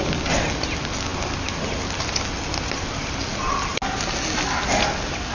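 Food sizzling as it cooks over a fire: a steady hiss with many scattered small crackles.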